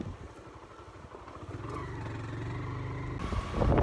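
Motorcycle engine running at idle, with a steady low hum that grows louder about halfway through. A loud rush of noise follows near the end.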